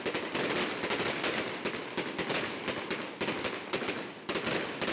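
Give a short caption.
Aerial fireworks going off in a dense, unbroken crackle of rapid pops, shell after shell bursting into crackling stars. The barrage is loud and does not let up.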